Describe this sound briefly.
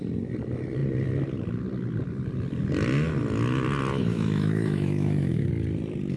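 Motocross dirt bike engines revving up and down again and again as the bikes ride the track, the pitch rising with each burst of throttle and falling as they ease off.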